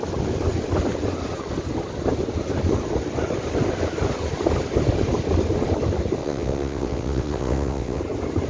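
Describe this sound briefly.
Strong gusty wind buffeting the microphone with a low rumble, over surf breaking and washing up a beach.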